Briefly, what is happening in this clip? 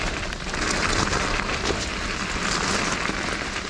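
Mountain bike descending a dirt trail at speed: a steady rush of tyre noise over dirt and leaves and wind on the camera microphone, with many small rattles and knocks from the bike.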